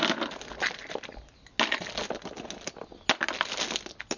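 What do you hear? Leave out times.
Freshwater clam shells clattering and knocking together as handfuls are picked from a basket and dropped into a plastic basin, in irregular bursts.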